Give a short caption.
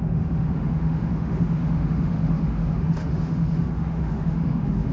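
Steady drone of a moving vehicle heard from inside, a constant low hum over an even rumble.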